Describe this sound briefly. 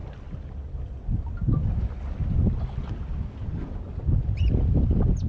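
Wind buffeting the microphone on an open boat at sea, coming in uneven low gusts, with sea water lapping against the hull.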